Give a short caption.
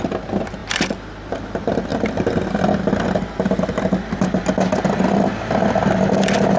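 ATV engine running.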